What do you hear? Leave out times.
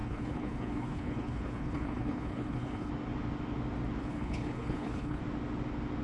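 Steady low hum of workshop machinery, with a few faint metallic clicks from a ratchet snugging up brake caliper bracket bolts.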